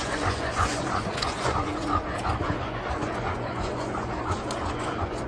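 A dog panting steadily, with footsteps on a dirt trail.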